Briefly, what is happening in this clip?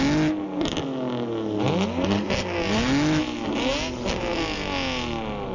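BMW G80 M3's twin-turbo S58 inline-six, fitted with a Valvetronic Designs equal-length exhaust and free-flow downpipes with the valves open, free-revved to redline while stationary again and again. Each rev rises sharply and falls away.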